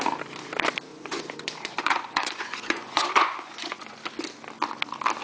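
Corrugated plastic hose of a homemade snail-style gold sluice being handled and flexed, crinkling and clicking in quick irregular bursts.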